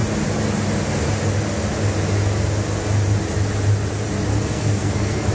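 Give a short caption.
Paint spray booth ventilation fans running: a steady, loud air rush over a constant low hum.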